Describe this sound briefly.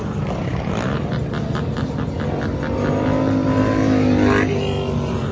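Vehicle engines revving hard and accelerating along a street.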